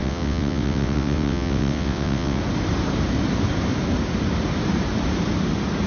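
Ocean surf breaking and washing around a rock jetty and up the sand: a steady, deep wash of water.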